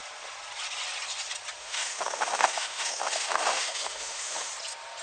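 Water from a garden hose spraying and splashing, a steady hiss with louder irregular splatters in the middle.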